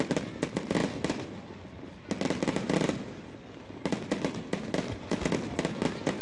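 Aerial fireworks display: volleys of rapid, sharp bangs and crackles from shells bursting overhead, in three salvos with short lulls between them.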